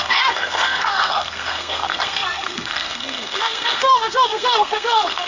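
Indistinct voices of people talking nearby, no clear words, with scattered small ticks.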